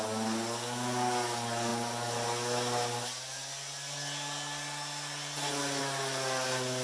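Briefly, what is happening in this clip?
Random orbital sander running against wood.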